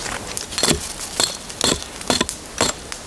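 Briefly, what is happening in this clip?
Hatchet chopping wood on a fallen log.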